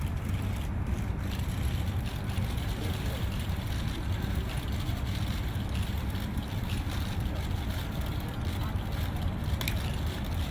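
Outdoor ambience: a steady low rumble of wind and distant city traffic, with no distinct events standing out.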